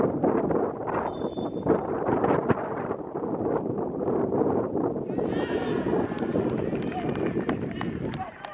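Wind buffeting the microphone over an outdoor football pitch, with a referee's whistle blast about a second in. From about five seconds in, players shout and clap in celebration as the penalty kick is taken.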